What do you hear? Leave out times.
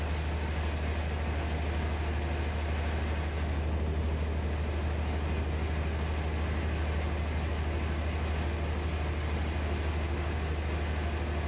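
Large band sawmill running steadily, its blade cutting through a gayam log as the carriage carries it past, over a loud low hum from the mill's motor.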